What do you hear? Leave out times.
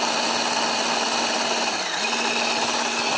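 Electric hand mixer running steadily, its beaters whisking eggs and sugar in a glass bowl until pale and frothy.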